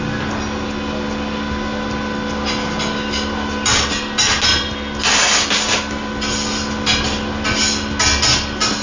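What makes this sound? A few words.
hammer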